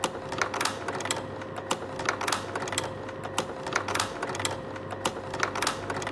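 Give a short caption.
Slide projector cycling slides.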